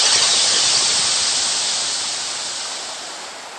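Steam hissing from water splashed onto the heated stones of a temazcal steam bath, loudest at the start and slowly dying away.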